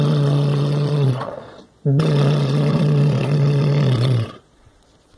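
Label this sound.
voice roar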